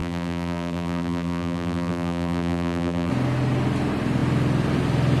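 Lawn mower engine running steadily, growing gradually louder.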